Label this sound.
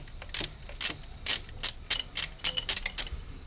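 pliers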